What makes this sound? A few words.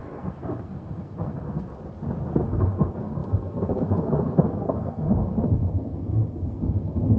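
thunderstorm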